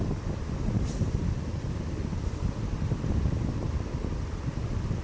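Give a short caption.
Heavy rain and pouring water: a loud, steady rushing noise with a strong low rumble.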